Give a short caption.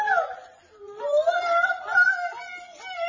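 A very high-pitched, childlike voice speaking Mandarin in two phrases.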